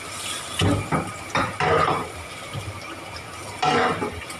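Wooden spatula stirring braising pork in a wok of soy sauce and pineapple juice: a few short, irregular wet slops and scrapes against the pan.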